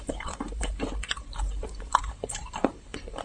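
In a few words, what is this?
chewing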